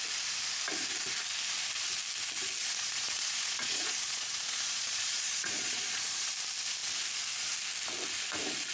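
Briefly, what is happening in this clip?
Vegetables and vegan meat pieces sizzling steadily in a nonstick frying pan while being stir-fried with a wooden spoon. The spoon scrapes, taps and knocks against the pan now and then.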